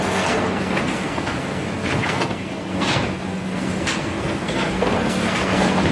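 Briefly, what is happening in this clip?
GREEFA GeoSort tomato grading line running: a steady machine hum from the conveyors, with frequent knocks and clatter of plastic crates and tomatoes.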